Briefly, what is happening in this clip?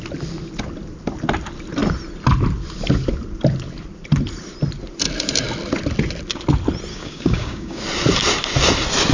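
Small waves slapping against the hull of a small fishing boat in irregular low knocks.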